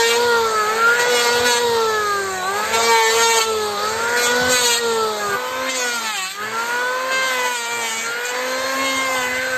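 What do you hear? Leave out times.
Electric hand planer running as it is pushed back and forth along a wooden board, planing the surface smooth; its whine sags and recovers with each pass as the blades bite into the wood.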